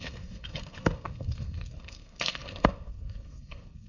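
Two loud, sharp knocks about a second and three-quarters apart, among lighter knocks and shuffling steps: hard objects being handled and set down.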